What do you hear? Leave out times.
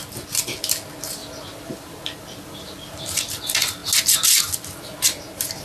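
Silicone pastry brush swishing over raw puff pastry and baking paper as beaten egg is brushed on.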